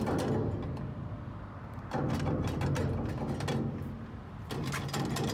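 Trailer wheel hub and brake drum rocked back and forth by hand, clunking and rattling loosely on the axle spindle in three bouts: the wheel bearing has failed.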